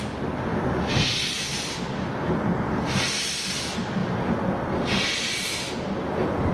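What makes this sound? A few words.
steam locomotive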